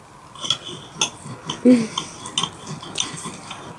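Knife and fork clicking and scraping on a plate as grilled meat is cut, about six sharp irregular clicks, mixed with chewing. A short hum of a voice about two seconds in.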